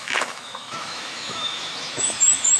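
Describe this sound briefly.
Several wild birds singing in woodland, with repeated high chirps and short rapid trills over faint outdoor ambience.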